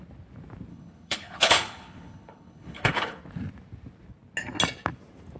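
A fork and ceramic plate handled: a few short clinks and scrapes about a second in, around three seconds in, and just before the end.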